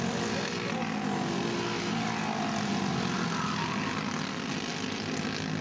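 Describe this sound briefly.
Several Briggs & Stratton Animal single-cylinder four-stroke kart engines racing together. Their pitch falls and rises over and over as the karts brake into corners and accelerate out, with several engines overlapping at different pitches.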